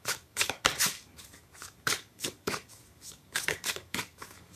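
Tarot cards being shuffled or handled by hand, faint and out of view: soft, irregular clicks and rustles, several a second.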